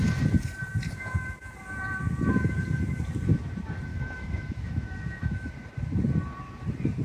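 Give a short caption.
Outdoor ambience dominated by wind buffeting the microphone in uneven gusts, with faint steady high tones held above it.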